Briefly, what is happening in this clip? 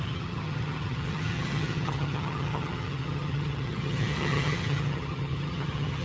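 Ford F-150 pickup's V8 engine running at low speed, rumbling steadily as it creeps forward pulling a fifth-wheel trailer.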